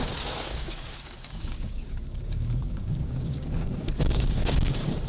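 A car collision heard through a dashcam's microphone: a sharp bang right at the start, then loud, continuous rumbling noise with a steady high whine over it.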